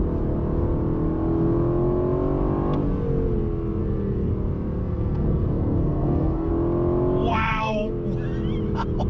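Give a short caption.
The 2020 Aston Martin Vantage's AMG-derived 4.0-litre twin-turbo V8 pulling hard under full throttle, heard from inside the cabin. The revs rise and fall through the bends, broken by several quick gear changes of the ZF 8-speed automatic.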